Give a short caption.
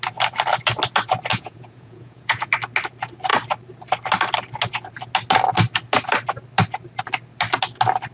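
Typing on a computer keyboard: quick runs of key clicks.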